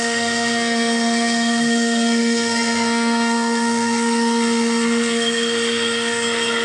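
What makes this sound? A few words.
CNC router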